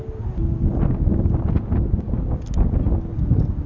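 Wind buffeting the microphone outdoors: a loud, uneven low rumble, with a few light clicks.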